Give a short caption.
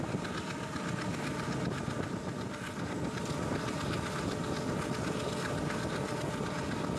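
Diesel-hauled passenger train with ICF coaches running steadily at speed, heard from the open side of a moving coach: a continuous rumble of wheels on rail with rushing wind noise.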